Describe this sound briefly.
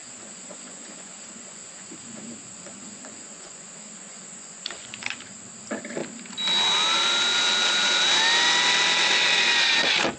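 Craftsman cordless drill driving a mounting screw into wood.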